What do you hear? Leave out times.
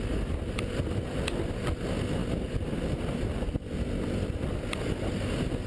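Off-road trail motorcycle engine running under way on a rough dirt track, rising in pitch several times as it accelerates, with knocks and rattles from the bike bouncing over the ruts.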